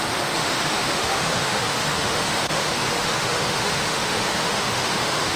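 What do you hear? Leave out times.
Small waterfall pouring over a rock ledge into a shallow stream: a steady, loud rush of falling water.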